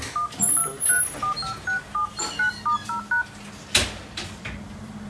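Poco X2 smartphone's dialer keypad tones: about a dozen short two-note beeps in quick succession as the touchscreen is tapped. The screen is responding to touch again after the CPU reball. A sharp click follows about three and a half seconds in, over a steady low hum.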